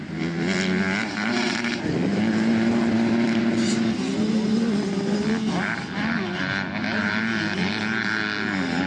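Several Super Mini class motocross bikes racing, their engines revving up and dropping off over and over as the riders work the throttle.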